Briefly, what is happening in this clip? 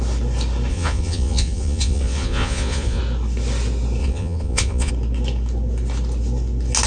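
Ratchet belt being handled and threaded through trouser loops: faint rubbing and fumbling over a steady low hum.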